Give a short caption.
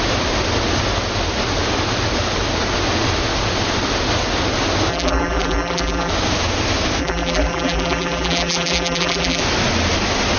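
Trümmelbach Falls, a glacier-fed waterfall pouring down inside the mountain, making a loud, steady rush of water in the enclosed rock gorge.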